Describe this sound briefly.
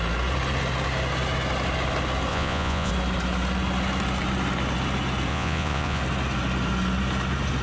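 Heavy diesel engine of earthmoving machinery running steadily.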